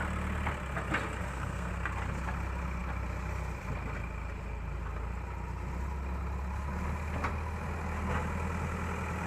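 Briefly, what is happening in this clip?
Diesel engine of a Tata Hitachi TH76 backhoe loader running steadily, its speed stepping up and down as the loader lifts, tips and backs away with a bucket of sand.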